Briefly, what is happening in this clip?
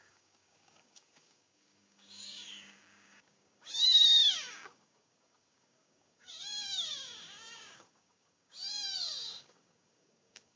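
Very young kitten mewing.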